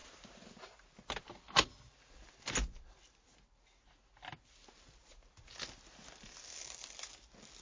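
Clicks and knocks as the MG TF's fabric soft top is unlatched and folded back by hand, the loudest a dull thump about two and a half seconds in, then rustling of the hood near the end.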